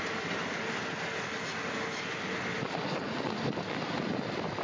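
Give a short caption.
Circular sawmill running.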